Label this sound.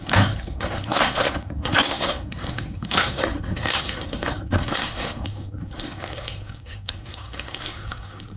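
crinkling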